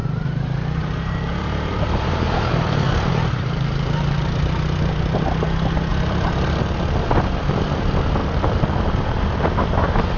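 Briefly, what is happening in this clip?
Motorcycle engines running steadily while riding along, with wind rushing and buffeting over the microphone.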